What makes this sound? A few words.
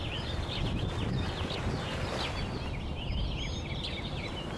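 birds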